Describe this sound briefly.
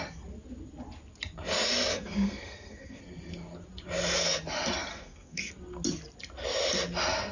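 A woman breathing hard through her mouth.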